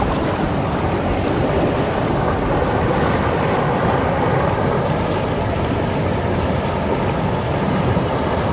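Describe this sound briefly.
Shallow river running over rocks in small riffles.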